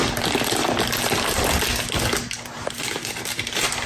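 Thin plastic packaging bag crinkling in the hands as it is pulled open from around a small toolkit, in irregular bursts with a brief lull partway through.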